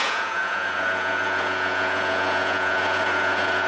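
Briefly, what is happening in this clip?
Proxxon DH 40 benchtop thickness planer running as a thin strip of wood is planed through it, the cutterhead noise over the motor's steady whine.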